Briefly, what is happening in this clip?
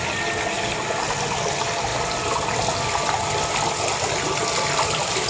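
Small garden fountain jet splashing steadily into a koi pond.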